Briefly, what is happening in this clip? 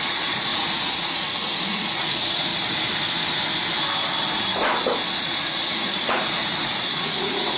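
Sawmill band saw running and cutting wood: a loud, steady high hiss, with four sharp knocks along the way.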